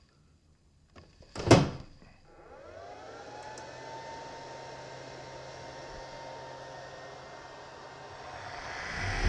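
Harig Super 612 surface grinder switched on: a sharp click, then its motor winding up to speed with a rising whine that levels off into a steady running whine, growing louder near the end.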